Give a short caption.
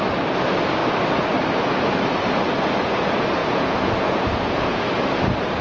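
Alluvial Fan waterfall rushing down over granite boulders.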